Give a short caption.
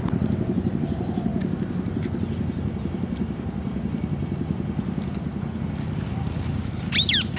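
Rose-ringed (ringneck) parakeet giving short, shrill screeching calls in quick runs of two to six, with quieter gaps between runs, over a steady low hum.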